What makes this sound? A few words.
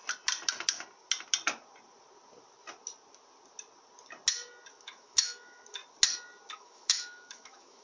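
screwdriver tapping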